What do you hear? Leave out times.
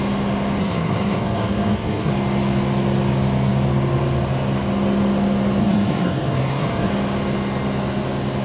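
Ride-on litter vacuum cart running, its engine and suction blower giving a steady mechanical hum as it vacuums litter through the big overhead hose. The engine note shifts up and down a little now and then.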